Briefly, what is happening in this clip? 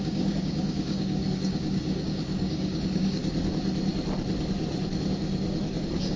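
Suzuki drag-racing motorcycle's engine running at a steady idle.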